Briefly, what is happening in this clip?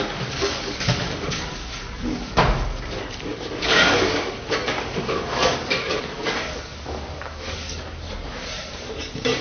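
Irregular knocks, scrapes and clatter of hand work with tools and building materials in a bare brick room.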